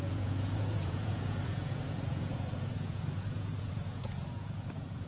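A steady low mechanical hum, with a steady high hiss above it and a few faint ticks.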